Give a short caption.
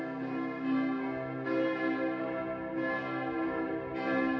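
Church bells ringing continuously, their strokes overlapping and each ringing on into the next.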